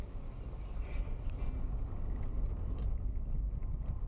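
Car driving over a cobblestone street, heard from inside the cabin: a loud, steady low rumble of tyres on the cobbles mixed with the engine.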